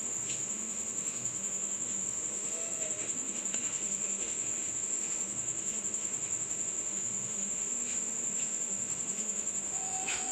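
A cricket trilling continuously in a steady, high-pitched, rapidly pulsing note, with a few faint soft clicks from hands mixing rice on china plates.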